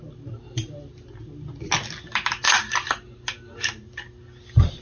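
Sharp metallic clicks and clatters of semi-automatic air rifle parts being handled and fitted during reassembly, with a cluster of louder clicks about halfway through and another near the end.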